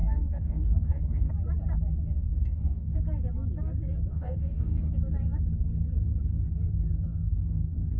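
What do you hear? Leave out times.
Hinoyama Ropeway gondola cabin in motion: a steady low rumble and hum, with voices talking in the cabin.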